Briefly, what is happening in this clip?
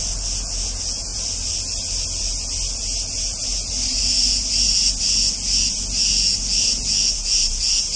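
Cicadas singing.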